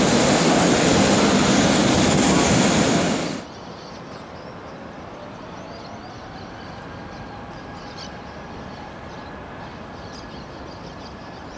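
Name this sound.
jet engine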